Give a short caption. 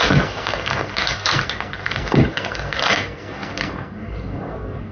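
A paper bag being handled and opened, its paper crinkling and crackling in uneven bursts, with a few sharp knocks in between.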